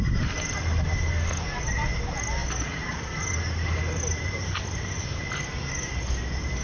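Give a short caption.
Crickets or similar night insects chirping in the trees: regular high-pitched pulses with a steady high trill, over a low rumble that comes and goes.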